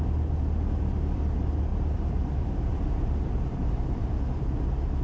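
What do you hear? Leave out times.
Single-engine light airplane's piston engine and propeller droning steadily, heard from inside the cockpit during the approach to land.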